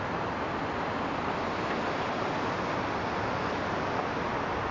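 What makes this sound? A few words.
ambient noise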